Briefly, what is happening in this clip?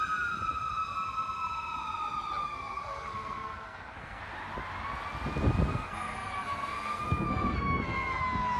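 Seagrave fire engine sirens wailing, several rising and falling at once, as the trucks respond to a call.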